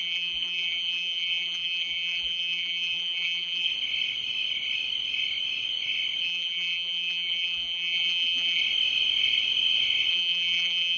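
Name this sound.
insects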